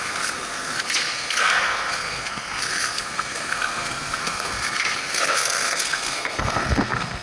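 Skateboard wheels rolling over smooth concrete, with a few sharp clacks from the board. A deeper rumble joins near the end.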